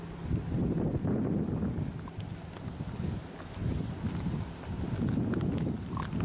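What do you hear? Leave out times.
Wind buffeting the camcorder microphone, a low rumbling that comes and goes in gusts.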